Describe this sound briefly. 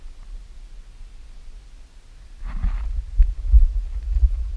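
Steady low rumble of wind buffeting a helmet-mounted camera's microphone, with a climber breathing hard.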